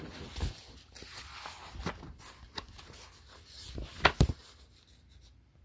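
Scattered light knocks and rustling, with two sharp knocks close together about four seconds in.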